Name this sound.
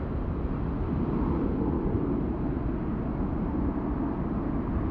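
jet engine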